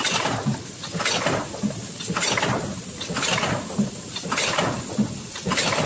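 Automatic carton drink filling and packing machine running, with a repeating mechanical clatter and hiss about once a second as it works through its cycle and pushes out filled cartons.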